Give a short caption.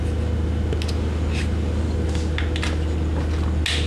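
Hard plastic parts of a Samsung ice maker clicking and snapping as they are handled and fitted together: a string of short, sharp clicks.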